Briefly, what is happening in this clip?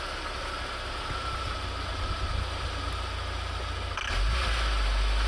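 Lifted UAZ Patriot SUV on aired-down off-road tyres climbing through deep snow toward the microphone. The engine works under load and grows louder, with a whine that wavers in pitch.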